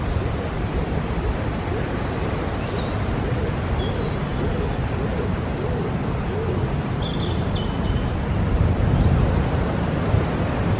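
A small songbird repeats short, high, falling notes every few seconds over a steady low outdoor rumble.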